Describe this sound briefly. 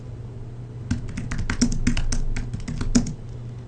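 Typing on a computer keyboard.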